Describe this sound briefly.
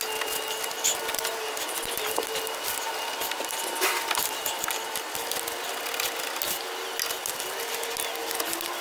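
Hand-tool work on the lower end of a radiator: irregular small metallic clicks and knocks as a pair of pliers handles the hose fittings, over a faint steady hum.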